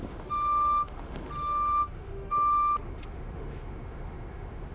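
A ten-wheel dump truck's back-up alarm beeps about once a second, four beeps that stop a little over two and a half seconds in as the truck comes out of reverse. Its diesel engine keeps running underneath, and a short click comes just after the last beep.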